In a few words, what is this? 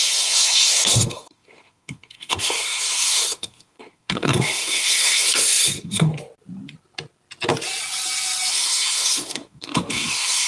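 electric screwdriver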